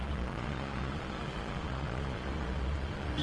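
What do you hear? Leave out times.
Steady outdoor rumble of distant engines.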